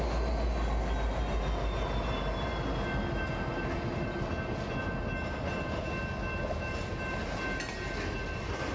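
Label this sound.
freight train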